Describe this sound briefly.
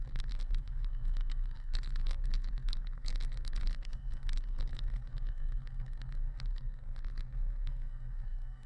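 BMW K1100LT motorcycle's inline-four engine running steadily at low speed, with many short knocks and rattles as it rides over the cobbled street surface.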